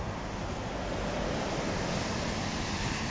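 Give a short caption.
Road traffic and wind noise on a steel truss bridge: a steady rush over a low engine hum.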